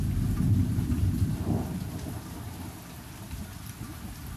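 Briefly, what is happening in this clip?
Thunder rolling over steady rain.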